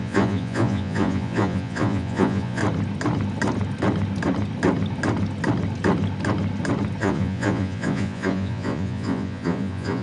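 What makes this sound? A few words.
lathe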